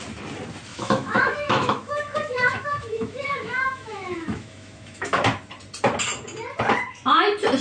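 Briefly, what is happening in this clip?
Kitchen clatter of cooking: a spatula working in a frying pan on the hob and dishes and utensils knocking, among people talking, some in high-pitched voices.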